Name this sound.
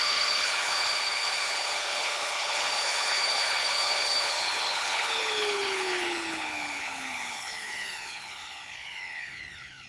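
trim router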